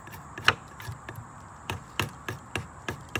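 Muela 5161 knife blade whittling a wooden stick: a dozen or so sharp, irregularly spaced clicks as the edge bites and shaves the wood, the loudest about half a second in.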